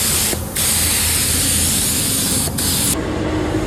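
Gravity-feed air spray gun hissing steadily as it sprays paint, with two brief breaks, about half a second in and near three seconds. The hiss cuts off suddenly about three seconds in, leaving a quieter low hum.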